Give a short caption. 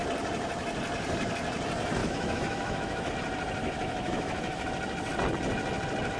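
Steady mechanical whine over wind and rolling noise while riding a bicycle along a paved path.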